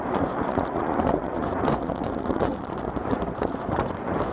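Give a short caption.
Bicycle rolling along a cracked asphalt path: steady tyre and wind noise with sharp rattling clicks as the bike runs over cracks and bumps.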